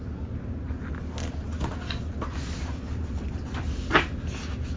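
Paper pages of a large picture book being handled and turned, giving several short rustles and flaps, the loudest about four seconds in. A steady low hum runs underneath.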